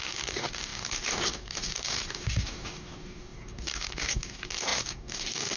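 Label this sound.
card pack wrapper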